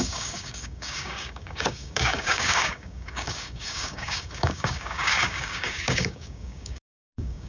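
Kraft paper envelopes rustling and sliding against each other as they are handled, with a few light taps. The sound breaks off briefly near the end.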